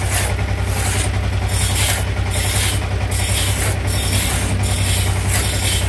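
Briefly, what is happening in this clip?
Long hand rip saws cutting lengthwise through a teak log.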